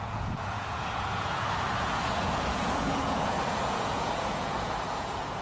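A passing vehicle: a steady rush that swells to a peak about three seconds in and then fades, over a low rumble.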